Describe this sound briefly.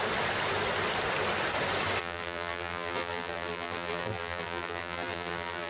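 Small shallow woodland stream running over rocks, a steady babbling hiss.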